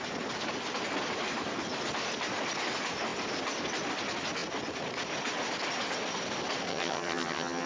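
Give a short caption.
Passenger train running, heard from an open carriage window: steady rumble and clatter of the wheels on the rails.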